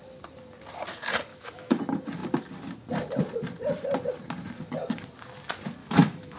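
Clicks, rattles and knocks of a plastic chainsaw and a fuel bottle being handled on gravel after refuelling, with one sharper knock about five and a half seconds in.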